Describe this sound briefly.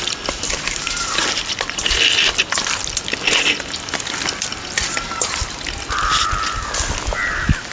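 Hand mixing marinated chicken pieces in a stainless steel bowl, with scattered sharp clicks and taps. Birds call in the background.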